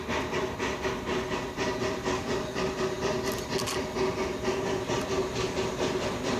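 760 mm narrow-gauge steam locomotive chuffing steadily, its exhaust beats coming about three or four a second over a steady tone.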